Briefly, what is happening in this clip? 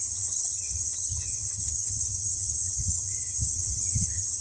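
Metal tent stakes being driven into the forest floor with the back of an axe head.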